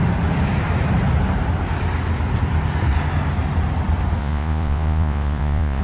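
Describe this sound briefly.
Steady low rumble of a running motor vehicle, with an even hiss over it.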